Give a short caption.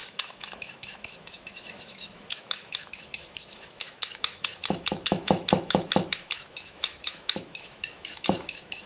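Metal spoon beating an egg in a plastic bowl.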